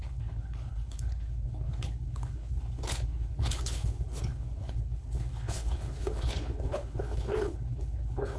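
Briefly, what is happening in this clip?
Paper and rubber stamps being handled during stamping and collage work: scattered light rustles, taps and scrapes.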